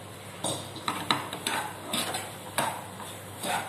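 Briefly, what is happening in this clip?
Wooden spatula stirring and scraping thick rava kesari around a non-stick kadai, as sugar is worked into the cooked semolina.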